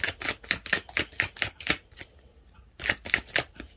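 A deck of oracle cards being shuffled by hand: a quick run of card slaps, about four or five a second, a short pause, then a shorter run about three seconds in.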